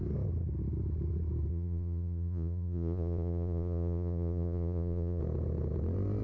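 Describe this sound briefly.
Single-cylinder engine of a Honda Megapro bored up to 250 cc, running steadily.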